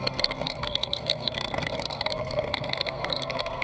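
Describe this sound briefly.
Honda ATV's single-cylinder four-stroke engine running under way, heard on board.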